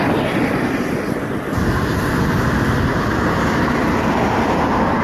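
Steady rumble of a distant ATR 72-500 turboprop airliner climbing away on a go-around, mixed with wind on the phone's microphone. It grows a little louder about two seconds in.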